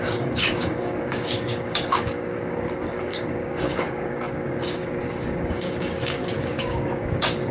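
Close-up eating sounds: wet chewing, lip smacks and scattered sharp clicks as adobo mussels, rice and fried milkfish are eaten by hand. A steady faint electrical hum runs underneath.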